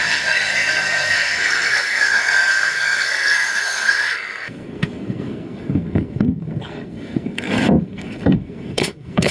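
Handheld circular saw cutting through an OSB sheet, running steadily, then cutting off about four seconds in. After a few knocks, a pneumatic nailer fires nails into the OSB sheets with sharp shots, about two a second near the end.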